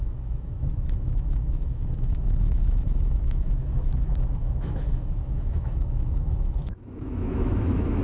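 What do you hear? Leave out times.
Car driving, heard from inside the cabin through a dashcam: a steady low rumble of engine and road.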